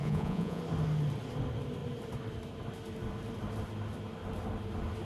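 Gas-powered MAN EcoCity bus heard from inside while driving: a low engine hum and road rumble with a steady high whine, and a brief deeper engine note in the first second or so.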